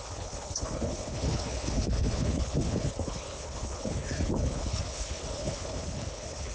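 Wind buffeting the microphone outdoors, giving irregular low rumbles and thumps, strongest right at the start and again about two and four seconds in.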